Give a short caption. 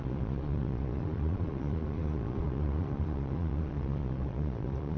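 Steady low rumble of a Yutong coach's engine and tyres, heard inside the passenger cabin while cruising on a motorway.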